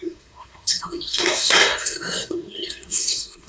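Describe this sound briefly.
Close-up eating sounds.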